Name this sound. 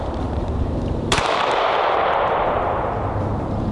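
gunshot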